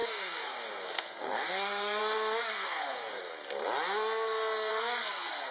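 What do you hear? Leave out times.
Two-stroke chainsaw revving up and down: three quick blips of the throttle.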